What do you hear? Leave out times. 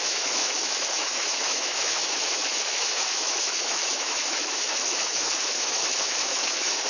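Mountain waterfall crashing onto rocks: a steady, loud rush of falling water, mostly high and hissy with little low rumble.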